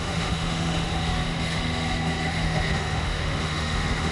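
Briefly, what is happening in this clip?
John Deere tractor's diesel engine running steadily under load as the tractor works in deep mud.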